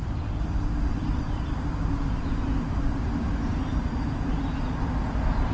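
Wind rumbling on an outdoor microphone, a steady low rumble with a faint low hum underneath.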